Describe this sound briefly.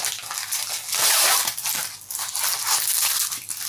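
Paper and plastic wrapping of a diamond painting kit being torn and crinkled open by hand: a few short rips and rustles.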